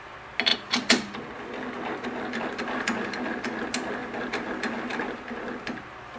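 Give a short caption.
Sharp metal clicks and clinks as a steel workpiece is fitted into a lathe's three-jaw chuck.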